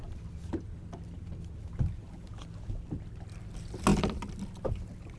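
Steady low hum of a boat's motor, with a few scattered knocks and one louder clatter about four seconds in.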